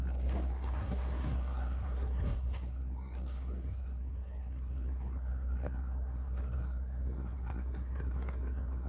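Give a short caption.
Mercedes-Benz eCitaro electric bus in motion: a steady low rumble.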